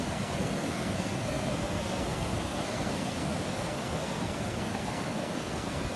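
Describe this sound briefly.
A torrent of muddy water cascading over boulders below a tall waterfall: a loud, steady rush of water.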